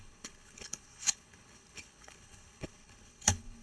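Tarot cards being handled: a card drawn from the deck and laid on a velvet cloth, heard as a few soft scattered taps and card slides. The loudest tap comes about three and a half seconds in.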